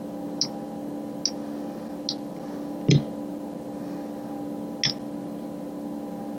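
Casino chips clicking as they are set down one at a time onto stacks on a felt craps table while being counted out: six separate clicks, the fifth one loudest with a dull knock.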